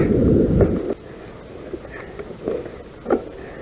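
Wind and riding noise on a mountain bike's handlebar camera, a low noise that stops abruptly about a second in. After that only a few faint ticks and rattles.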